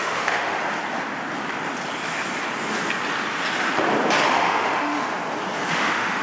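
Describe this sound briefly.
Ice hockey play: skates scraping across the ice, with sticks and puck clacking and frequent thuds, and occasional shouts from players.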